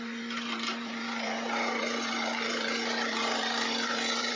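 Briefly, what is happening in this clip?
Wood lathe running with a steady motor hum while a gouge cuts a spinning cast-resin disc.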